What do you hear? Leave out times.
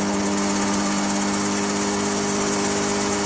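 Small single-cylinder model-aircraft engine running steadily at high speed, heard up close from on board.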